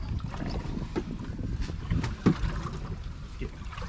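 Wind rumbling on the microphone with water sounds from a boat at sea, under scattered small knocks and one sharper knock about halfway through.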